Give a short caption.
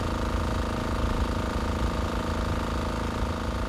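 Engine-driven water pump on a fire-fighting water tanker running steadily, with a steady hiss from the high-pressure water jet.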